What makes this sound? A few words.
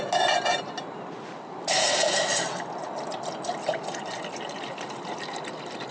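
water pouring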